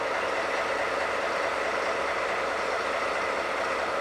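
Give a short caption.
Steady mechanical hum of JR Freight EF210 electric freight locomotives at a standstill or moving slowly, with no rise or fall in pitch.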